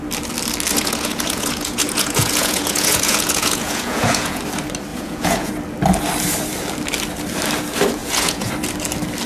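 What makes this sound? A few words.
plastic bag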